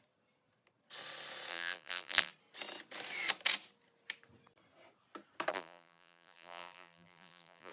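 Cordless drill driving screws through a caster wheel's mounting plate into a pine frame: one steady run of about a second starting about a second in, then several short bursts as the screws seat, and a few softer knocks later on.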